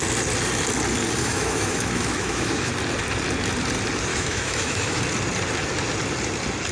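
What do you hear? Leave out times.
Mantua/Tyco Union Pacific GP-20 eight-wheel-drive HO model locomotive running on its track with a string of cars, a steady low whirring rumble of its motor, gears and wheels.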